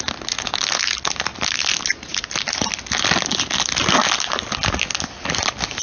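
Foil wrapper of a Pokémon trading-card booster pack being torn open and crinkled by hand: a dense, fast crackling rustle.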